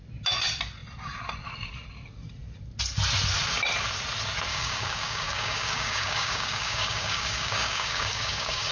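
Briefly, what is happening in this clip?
Pieces of spice-coated lamb frying in oil in a wok.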